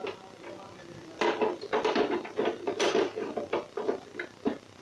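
A plastic filter grille being pushed and snapped onto the plastic housing of an air purifier, closing over the filter: a run of light, irregular clicks and knocks.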